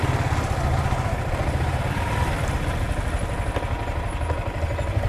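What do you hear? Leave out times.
Yamaha scooter's engine running steadily while it is ridden, a fast, even low throb.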